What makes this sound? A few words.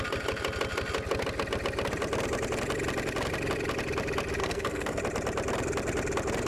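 diesel engine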